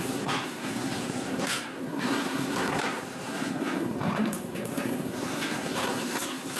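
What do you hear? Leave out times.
Scattered sharp knocks and clicks of metal being worked on an aluminium frame, over a steady low hum of factory machinery.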